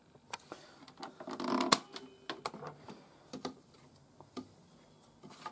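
Scattered light clicks and taps from handling a Theo Klein Miele W1 toy washing machine, ending with a cluster of clicks as its porthole door is pulled open.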